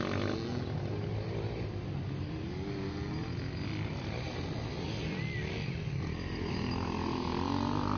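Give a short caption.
Motocross dirt bike engines running and revving on the track, with people's voices talking and calling over them throughout.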